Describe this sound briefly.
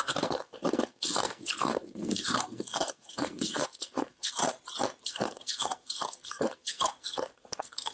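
Crushed ice being chewed.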